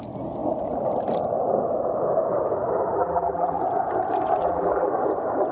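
Jet airplane passing high overhead, a steady rushing rumble that swells during the first second and then holds.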